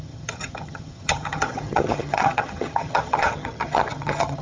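Small screwdriver turning out the screw of a Grundfos Alpha2 pump's terminal box cover: light, irregular clicks and ticks of metal on metal and plastic, coming more often after about a second.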